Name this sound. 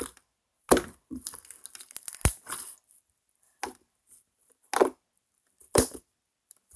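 slime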